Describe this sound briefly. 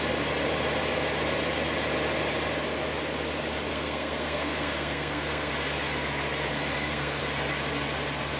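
Large band sawmill running steadily, its drive giving a low continuous hum under the noise of the blade as a squared timber beam is fed through it and cut lengthwise.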